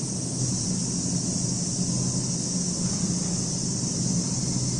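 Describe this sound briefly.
A steady, high-pitched drone of cicadas singing in chorus, unbroken throughout, over a low steady mechanical hum.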